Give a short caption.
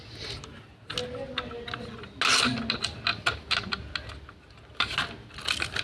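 Plastic clicks and small knocks from a Centy Toys toy fire ladder truck being handled, its plastic outrigger jacks snapping into place.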